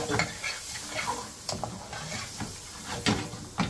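Metal spoon stirring and scraping pieces of lamb and chicken around a frying pan, with sharp knocks of the spoon against the pan over a sizzle, as the spices are dry-roasted with the meat.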